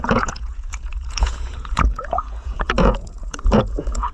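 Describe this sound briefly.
Water moving around an underwater camera: gurgling and sloshing over a steady low rumble, broken by many irregular clicks and knocks.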